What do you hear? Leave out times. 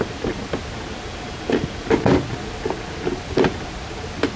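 Plastic VHS clamshell cases being handled, knocked together and set down on carpet.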